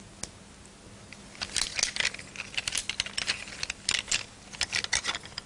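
Coloured pencils clicking and clacking against one another as one is picked out of the set. After a quiet start with a single click, a run of irregular sharp clicks begins about a second in.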